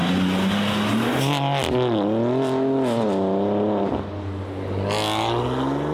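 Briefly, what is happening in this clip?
Twin-turbo straight-six BMW M3 engines, one a G80 with an R44 performance exhaust, accelerating past loudly.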